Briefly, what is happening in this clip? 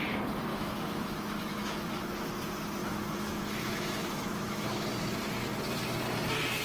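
Large circular head saw of a sawmill cutting lengthwise through a log, over the steady hum of the mill's drive.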